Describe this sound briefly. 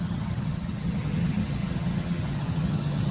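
Outdoor ambience.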